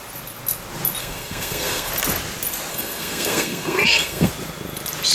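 White Manx cat giving a short, faint meow about three and a half seconds in as it walks up in greeting, with a few light clicks and soft knocks around it.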